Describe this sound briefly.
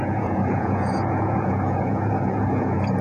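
Steady mechanical hum of kitchen machinery, even in level throughout, with a few light clicks of a spoon on a plate.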